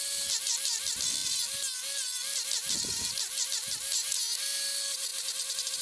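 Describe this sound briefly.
Angle grinder with a sanding disc running against an ash slab, its whine wavering as the load changes.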